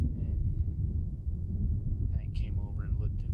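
Wind buffeting the camera microphone: a loud, continuous low rumble, with a man's voice briefly speaking under it near the end.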